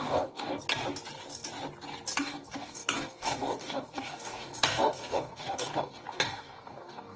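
A spoon stirring and scraping dry granulated sugar around a stainless steel pan, with irregular clinks and scrapes against the metal: the sugar is being melted without water to make caramel.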